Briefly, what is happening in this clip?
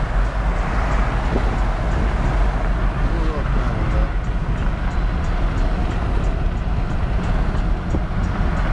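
Steady road and wind noise inside a moving car, with a strong low rumble.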